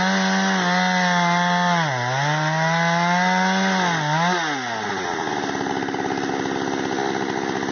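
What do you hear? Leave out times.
Two-stroke chainsaw mounted in an Alaskan-style chainsaw mill, running at full throttle while ripping a log lengthwise, its pitch dipping and recovering as the chain bogs under load.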